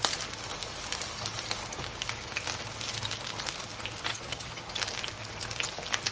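Flour-and-pepper-coated paneer cubes shallow-frying in hot oil in a pan: a steady sizzle with many small scattered pops.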